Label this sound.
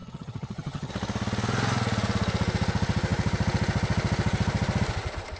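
motorcycle engine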